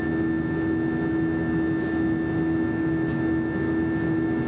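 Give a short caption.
Jet airliner cabin noise in flight: the turbofan engines give a steady drone with a strong low hum and a fainter high whine over the rush of air past the fuselage, heard from inside the cabin.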